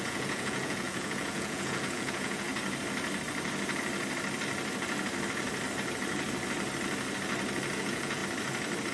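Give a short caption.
Milling machine spindle running at about 1600 RPM with a 6 mm carbide end mill rough-cutting a slot in a metal block, a steady machining drone that holds even throughout.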